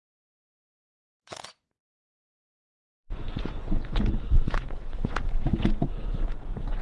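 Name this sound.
footsteps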